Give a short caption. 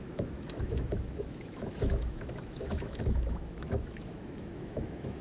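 Wind gusting on the microphone, with water lapping against a kayak's hull and scattered light ticks.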